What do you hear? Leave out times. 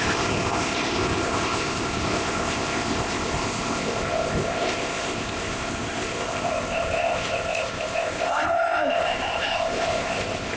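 Water polo players swimming, a steady wash of splashing water.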